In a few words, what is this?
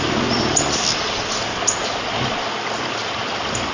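bird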